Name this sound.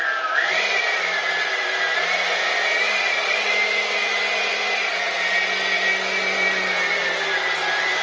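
ducted fan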